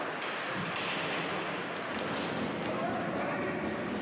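Ice hockey play in an echoing rink: several sharp knocks of puck and sticks against the boards, over indistinct shouting voices.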